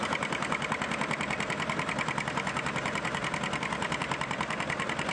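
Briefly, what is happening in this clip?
John Deere two-cylinder tractor engines running, the exhaust popping in a rapid, steady beat.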